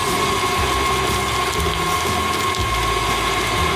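KitchenAid tilt-head stand mixer running steadily with its flat beater, a steady motor whine over the gear noise, creaming butter, powdered sugar and eggnog into frosting.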